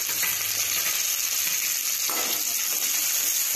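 Sliced onions, chillies and freshly added curry leaves sizzling steadily in hot oil in a kadai. Near the end a spatula stirs them, with a click or two against the pan.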